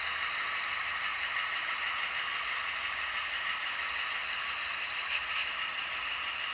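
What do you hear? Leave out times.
Sampled horn of an HO-scale Atlas GE diesel model, played by its Tsunami sound decoder: two long blasts and one short blast, over the steady sampled engine sound of the GE diesels.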